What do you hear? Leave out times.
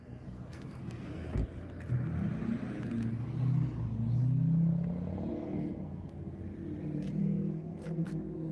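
Motor vehicles driving by, their engine pitch rising and falling.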